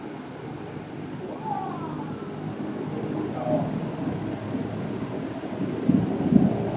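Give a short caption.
Night insects chirping in a steady, high, continuous trill over a low murmur of distant voices.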